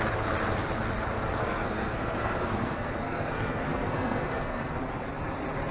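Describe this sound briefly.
Steady roar of military display aircraft flying over, slowly fading.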